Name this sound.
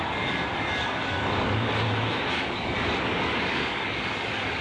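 jet engine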